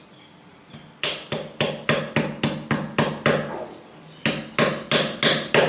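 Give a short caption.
Ball-peen hammer tapping small round discs into a wooden tabletop.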